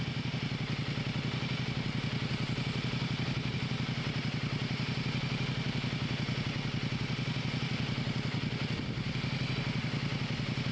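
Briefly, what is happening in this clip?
A motor vehicle engine idling steadily.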